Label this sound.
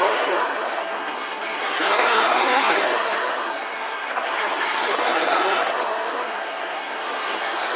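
lake waves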